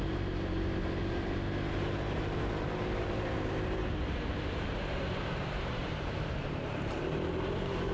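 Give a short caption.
Honda PCX 125 scooter's single-cylinder four-stroke engine running on the move through its automatic belt drive. Its pitch climbs as the throttle opens and drops back when it eases, several times over, above a steady rush of wind and road noise.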